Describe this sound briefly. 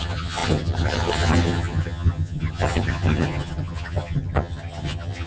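Hooked giant trevally splashing and thrashing at the water's surface beside a small boat's hull, with wind on the microphone.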